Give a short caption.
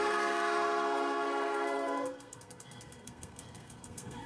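Diesel locomotive horn: a short blast.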